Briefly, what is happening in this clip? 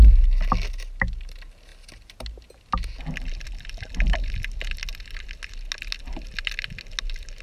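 Underwater sound picked up through a camera housing: scattered sharp knocks and clicks.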